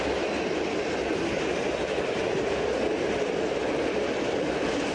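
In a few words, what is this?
freight train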